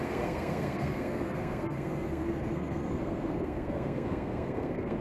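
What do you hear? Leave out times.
Steady wind rushing over the camera microphone on a moving bicycle.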